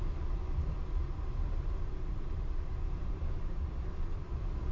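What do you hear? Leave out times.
Yurikamome rubber-tyred automated train running steadily, heard inside the cabin: a low, even rumble of the tyres on the concrete guideway with a faint steady motor hum over it.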